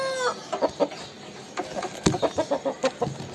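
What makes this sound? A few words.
rooster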